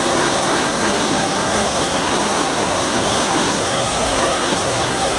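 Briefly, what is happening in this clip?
Tall cascading waterfall pouring over rock into its pool: a loud, steady rush of falling water that does not change.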